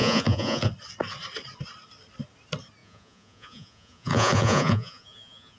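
Embroidery thread being drawn through fabric stretched taut in a hoop while back-stitching a leaf outline: two scratchy pulls, one about a second long just after the start and a shorter one about four seconds in, with a few short clicks between.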